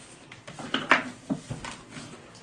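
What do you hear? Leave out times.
A utility knife scraping and cutting through a cardboard box sleeve.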